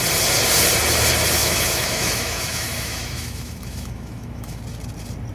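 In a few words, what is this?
chemical reaction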